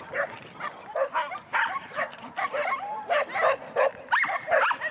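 A dog barking over and over, short sharp barks about three a second.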